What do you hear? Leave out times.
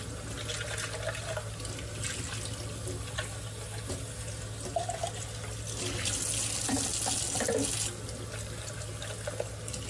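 Kitchen faucet running into a stainless steel sink while cups are rinsed by hand under the stream.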